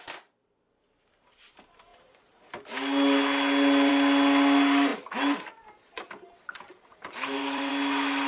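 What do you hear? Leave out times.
Braun stick blender running in a stainless steel pot of cold-process soap batter, switched on in three bursts.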